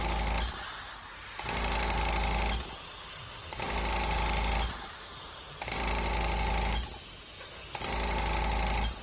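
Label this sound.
airbrush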